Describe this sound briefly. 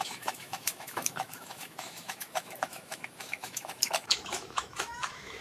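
Close-up eating sounds: crisp crunching bites of raw cucumber and wet chewing of rice and mutton curry.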